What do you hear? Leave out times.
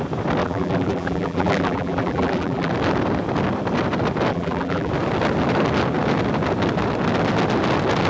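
Wind rushing and buffeting over the microphone of a moving motorcycle, mixed with its engine and road noise.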